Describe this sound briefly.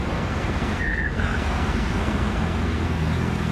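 Busy road traffic.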